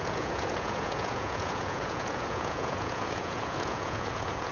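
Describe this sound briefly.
Steady rain pattering on an umbrella held over the microphone.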